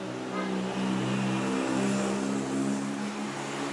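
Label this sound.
vehicle engine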